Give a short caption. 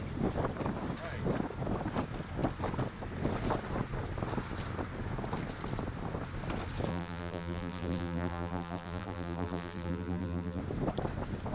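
Wind buffeting the microphone on an open boat, steady and rough, over water lapping and splashing around the hull.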